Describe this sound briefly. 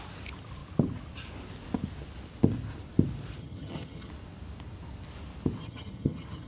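Marker pen writing figures on a whiteboard: a string of short taps as the tip meets the board.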